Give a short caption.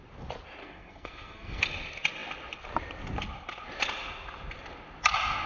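Irregular clicks and knocks.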